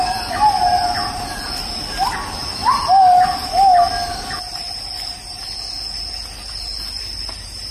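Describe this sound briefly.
A bird calling over and over in short notes. Each note rises quickly.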